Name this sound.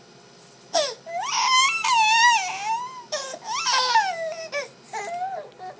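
baby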